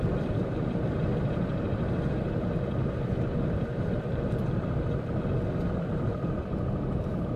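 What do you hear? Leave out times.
Steady cab noise of a MAN concrete mixer truck driving along: engine drone and road noise, even throughout.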